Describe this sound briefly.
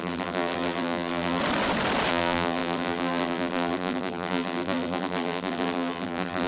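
Fireworks display: a dense, continuous barrage of aerial shell bursts and crackling stars, very loud.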